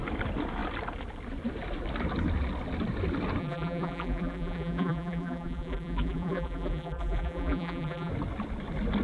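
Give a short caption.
Moving water: an irregular, continuous sloshing wash of sound, heaviest in the low range.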